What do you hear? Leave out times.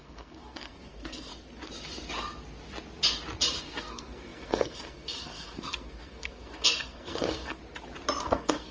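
Tableware clinking: metal chopsticks and dishes knocking together in scattered, irregular sharp clinks.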